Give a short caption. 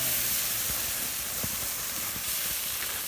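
A burning pile of matches hissing steadily, with a few faint crackles; the hiss slowly fades.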